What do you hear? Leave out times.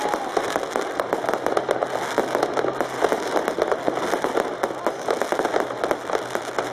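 Fireworks and firecrackers going off in a dense, continuous stream of bangs and crackles.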